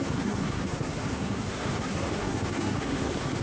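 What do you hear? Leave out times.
Strong wind buffeting the microphone over the steady rush of a rough sea with breaking waves, on the deck of a sailing yacht.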